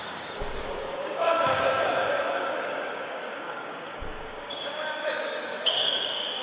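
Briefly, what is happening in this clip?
Sound of a youth basketball game in a large hall: players and spectators calling out, and a basketball bouncing on the court.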